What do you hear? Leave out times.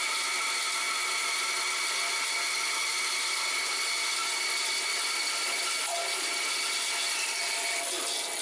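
Bandsaw running steadily while its blade slowly cuts through a wooden block held on a vacuum jig, with a steady whine. The vacuum pump holding the block to the jig runs at the same time.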